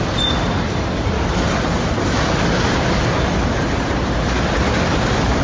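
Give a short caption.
Freight train wagons rolling past close by: a steady rumble and rattle of steel wheels on the rails.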